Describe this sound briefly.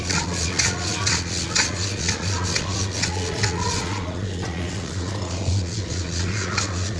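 Wooden rolling pin rolling out paratha dough on a floured counter: a rubbing, scraping sound in quick repeated strokes, with light knocks of the pin.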